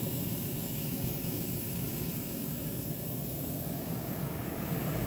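Hot-air balloon's propane burner firing in one long, steady blast.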